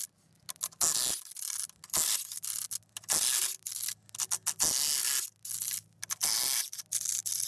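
Aerosol penetrating oil sprayed in a dozen or so short bursts of hiss onto rusted truck wheel lug nuts to loosen them, with a faint steady low hum beneath.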